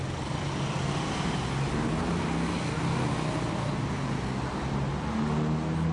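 City road traffic: cars driving through a busy junction, a steady mix of engine and tyre noise. About four and a half seconds in, one engine note climbs in pitch as a vehicle speeds up.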